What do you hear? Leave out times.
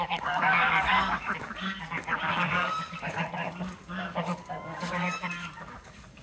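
A flock of domestic geese honking in excited, overlapping bouts.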